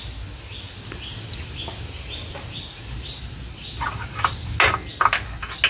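Hand-handling noise at an engine's distributor: a few sharp metallic clicks and knocks in the second half, one louder click about three-quarters of the way through, over a low steady hum.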